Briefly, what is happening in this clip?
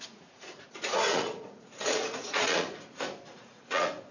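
Steel 1935 Ford truck firewall being pushed and worked by hand into a car's cowl for a test fit: irregular clanking, knocking and scraping of sheet metal, in clusters.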